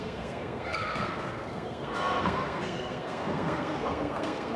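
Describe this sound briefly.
Indistinct voices and chatter echoing in a large sports hall, with scattered light taps and thuds.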